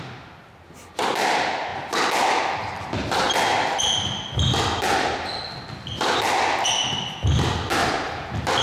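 Squash rally: the ball is served about a second in, then struck by the rackets and knocked against the walls roughly once a second, each hit echoing in the court. Short high squeaks of shoes on the court floor come between the hits.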